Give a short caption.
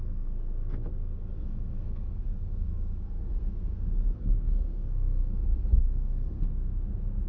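Steady low rumble of a car heard from inside the cabin.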